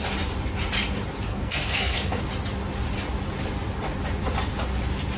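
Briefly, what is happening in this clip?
Hand-making dumplings: a spoon scraping filling and soft handling of the wrappers.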